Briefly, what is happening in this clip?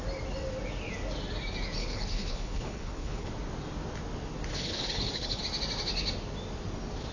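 Dawn chorus: several songbirds singing at once, their short trilling and warbling phrases overlapping and following one another without pause, over a steady low rumble.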